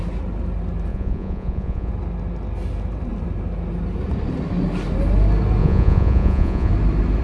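On board a Scania K230UB bus under way: its engine runs steadily with road and body noise. About four and a half seconds in it gets louder as the engine pulls harder. A few short clicks or hisses come in between.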